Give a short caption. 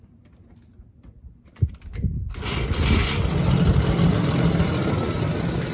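Cordless drill driver spinning the fitting of a small hydraulic bottle jack, pumping it to force down on a mower tyre and break the bead off the rim.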